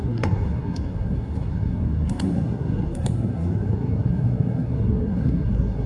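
A few faint, sharp computer mouse clicks, about four of them in the first three seconds or so, over a low steady hum of room tone.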